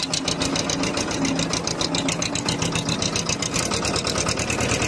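Escorts 335 tractor's diesel engine running under way, a fast, even beat of exhaust pulses close by.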